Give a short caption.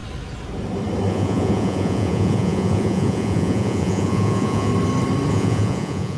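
Car interior noise while driving.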